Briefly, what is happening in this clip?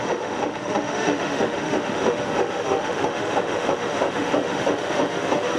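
Vertical bandsaw blade cutting at an angle through HDPE double-wall corrugated drainage pipe: a loud, continuous rasp over a steady high whine. The rasp rises and falls as the blade moves from the thick to the thin parts of the corrugations.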